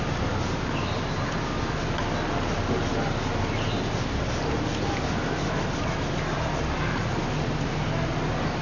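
Red crayon rubbing on paper in quick back-and-forth shading strokes, faint and steady, with one small tick about two seconds in.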